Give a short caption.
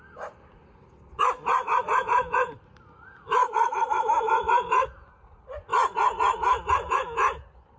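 A dog barking in repeated bouts of rapid barks, several quick barks to a bout, with short pauses between the bouts. Between the first bouts a low rumble swells and fades.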